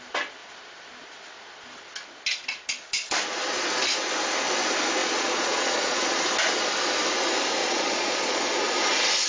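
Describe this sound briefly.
Harris 43-2 oxy-acetylene cutting torch: a few sharp clicks.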